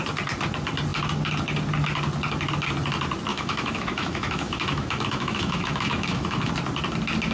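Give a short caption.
A Drevo Gramr mechanical keyboard with Krytox-lubed Gateron Clear 35 g linear switches and XDA-profile keycaps, typed on continuously: a quiet, steady clatter of keystrokes.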